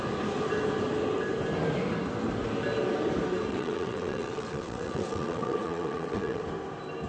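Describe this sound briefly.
Metra stainless-steel bi-level commuter train arriving at the platform.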